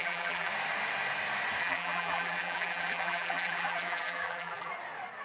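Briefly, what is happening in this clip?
Electric chopper's motor running steadily as it blends herring roe with mayonnaise and tahini into a sauce.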